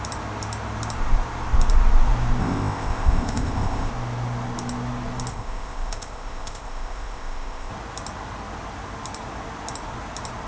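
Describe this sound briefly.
Computer mouse buttons clicking, often in quick pairs, at an uneven pace as number keys are clicked one by one on an on-screen calculator.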